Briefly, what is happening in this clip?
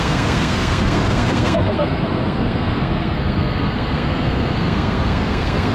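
Steady rush of surf breaking on the beach and rocks below, mixed with wind on the microphone.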